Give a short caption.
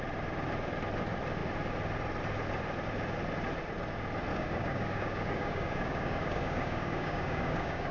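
Kawasaki Versys 650 parallel-twin motorcycle engine running under way, under a heavy wash of wind and tyre noise over cobblestone paving.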